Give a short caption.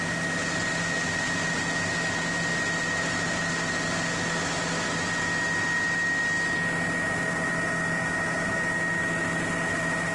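Helicopter in flight heard from inside the cabin: steady engine and rotor noise with a constant high-pitched whine over it.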